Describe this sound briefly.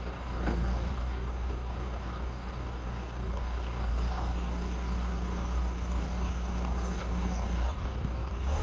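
John Deere 315SJ backhoe loader's diesel engine running steadily while its hydraulics work the loader arm and stabilizer leg, with a faint high whine over the engine.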